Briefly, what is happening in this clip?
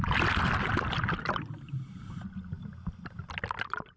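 Scuba diver breathing through a regulator underwater.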